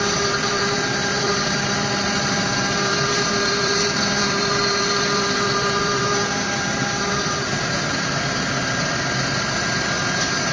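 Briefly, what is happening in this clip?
CNC router spindle running steadily with a straight bit milling a pocket into a wood block, the whine of the spindle over the hiss of the cut.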